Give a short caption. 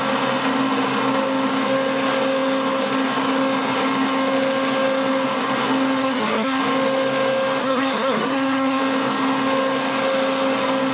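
Handheld stick blender running steadily with a constant motor hum, its head submerged in cream soap batter being blended toward trace.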